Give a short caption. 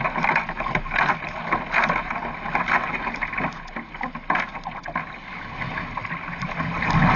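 Water rushing and splashing against a kayak's hull as it is paddled through choppy sea.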